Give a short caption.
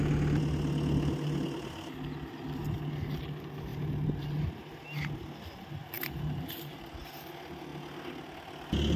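Tata Super Ace pickup's diesel engine idling steadily.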